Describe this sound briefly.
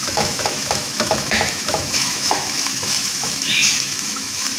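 Minced mutton and chopped onion sizzling in a nonstick frying pan while a wooden spatula stirs them, with a steady frying hiss and frequent irregular clicks and knocks of the spatula against the pan.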